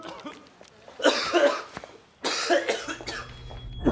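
A man coughing: a few small coughs at the start, then two harsh, heavy coughing fits about one and two and a half seconds in.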